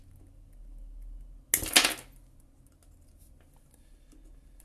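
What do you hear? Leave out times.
Small clicks and clinks of pliers working on a bracelet's metal links and stone beads.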